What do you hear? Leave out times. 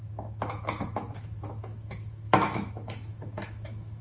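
Hand screwdriver turning small screws into wooden display panels.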